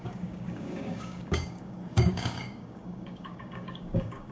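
Stainless-steel pots and pans clanking as they are shifted on an electric hot plate, with a few sharp knocks about one and a half seconds in, at two seconds, and near the end. A steady low hum runs underneath.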